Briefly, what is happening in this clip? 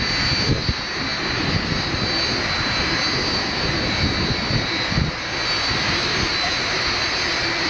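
Lockheed L-1011 TriStar's Rolls-Royce RB211 turbofan engines running at taxi power: a steady jet rumble with a thin high whine over it.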